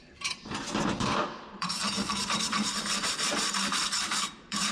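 A few metal clanks as the clamped sheet-metal piece is handled, then a hand wire brush scrubbing the brazed steel sheet metal in quick back-and-forth strokes, with a short pause near the end, cleaning up the brazed plug weld.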